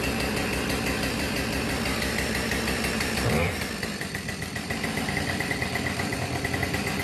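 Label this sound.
chainsaw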